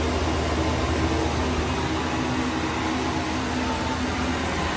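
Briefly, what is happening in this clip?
The cheap built-in blower fans of two Airblown inflatables running steadily as they inflate: an even rush of air over a low motor hum.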